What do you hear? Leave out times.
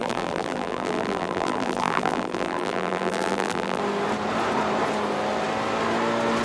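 Toyota GT86's flat-four engine heard from inside the cabin, driven hard on track through its automatic gearbox.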